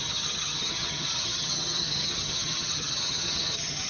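Electric motor and plastic gears of a LEGO Technic walking robot dog running steadily.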